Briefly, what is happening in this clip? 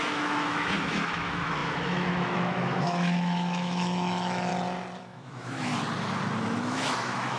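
High-performance track cars passing at speed one after another, their engines revving hard, with the pitch sweeping up and down through gear changes and fly-bys; the sound eases off briefly a few times between cars.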